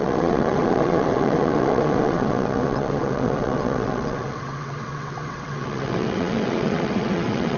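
Cooling fans of a 4U storage server running: a steady rushing fan noise with a few low humming tones. About four and a half seconds in, the noise drops to a quieter setting and comes back up a second or so later, as the recording switches between fan setups (stock fans at full speed, Noctua fans on a PWM profile, Noctua fans at full speed).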